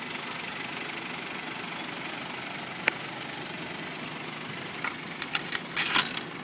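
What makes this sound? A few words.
coins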